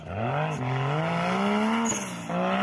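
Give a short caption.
Off-road buggy's engine revving up and falling back over and over as it climbs over dirt mounds on a muddy course.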